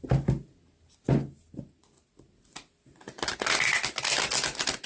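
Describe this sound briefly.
Dust II Onyx tarot deck being riffle-shuffled by hand.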